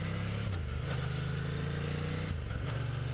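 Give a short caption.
Ducati ST4's 916 cc L-twin engine on the move. Its note climbs and drops several times as the bike accelerates and changes gear.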